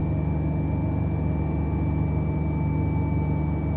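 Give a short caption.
Two front-loading washing machines, an AEG L88840 Öko-Lavamat and a Whirlpool FSCR70420, running on rinse and spin cycles.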